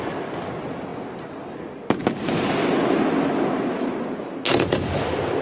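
Aerial fireworks display: sharp bangs of shells bursting, one at the start, a pair about two seconds in and a quick cluster about four and a half seconds in, with a continuous noise filling the gaps between.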